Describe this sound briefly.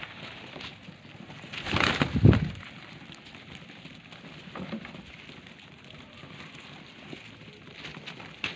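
Domestic pigeons pecking mixed dry grain from a hand: a steady crackling patter of many beaks striking the kernels.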